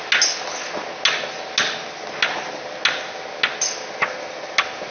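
Chalk tapping and clicking against a blackboard as an equation is written: about ten sharp taps, roughly two a second, over a faint steady room hum.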